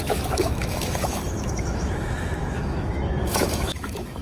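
Hooked fish splashing and thrashing at the water's surface, with short splashes over a low steady rumble.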